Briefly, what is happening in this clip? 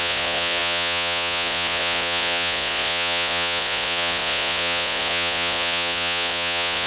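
Heavy rain falling steadily: a dense, even hiss with no breaks or single drops standing out.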